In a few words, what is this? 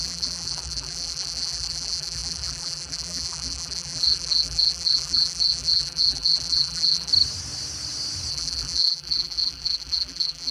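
cricket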